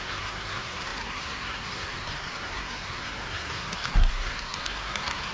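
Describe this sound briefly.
HO-gauge model trains running on the layout's track close to the microphone: a steady rushing, rattling noise of wheels and motors.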